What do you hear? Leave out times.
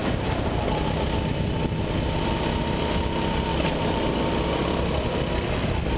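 Rental go-kart's small single-cylinder four-stroke engine running hard from the driver's seat.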